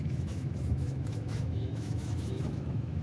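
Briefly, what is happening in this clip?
Steady low rumble of street noise with traffic, with scattered sharp clicks and light scrapes as flatbread is handled on a table.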